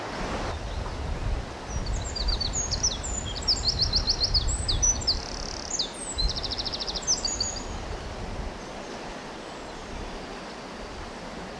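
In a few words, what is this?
songbird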